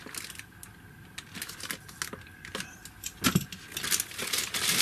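Plastic packaging crinkling and crackling as parts are unwrapped, with small clicks and knocks; the crackling gets denser and louder about three and a half seconds in.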